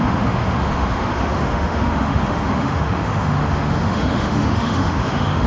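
15-inch gauge miniature railway train running, a steady low rumble. A bird gives a few short arched chirps about two thirds of the way through.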